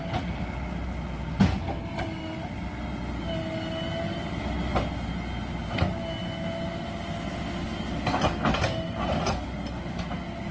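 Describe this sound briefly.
JCB 3DX backhoe loader's diesel engine running steadily as the backhoe digs soil, with a wavering whine and frequent clanks and knocks from the arm and bucket.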